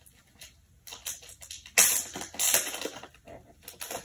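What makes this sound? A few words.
plastic bag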